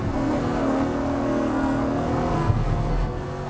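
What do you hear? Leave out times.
Aston Martin N24 race car's 4.3-litre V8 heard from inside the cockpit, accelerating hard: the engine note climbs and drops back several times as it changes up through the gears.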